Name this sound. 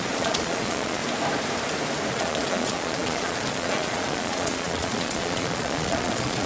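rain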